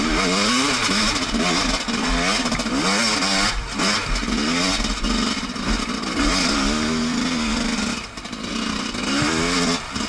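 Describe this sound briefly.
300cc two-stroke enduro motorcycle engine being ridden over rough trail, its revs rising and falling constantly with the throttle.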